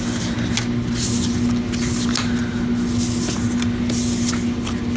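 Paper journaling cards being picked up and gathered into a stack on a wooden table: soft paper rustling and sliding, with a sharp tap about two seconds in. A steady low hum runs underneath.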